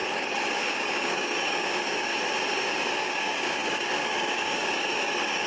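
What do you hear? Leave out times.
Food processor motor running steadily at high speed, blending a thick milkshake mix of ice cream, Greek yogurt and strawberry preserves.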